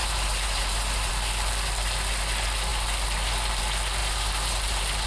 Bacon cooking in a cast-iron pan
Bacon sizzling on a stove. Minimal pops and splatters, mostly a low, constant sizzle. 60Hz band was cut due to fridge noise next to the pan. Recorded on a Tascam DR-40X and edited in Audition.
bacon, cook, cooking, food, fry, frying, kitchen, pan, sizzle, sizzling, stove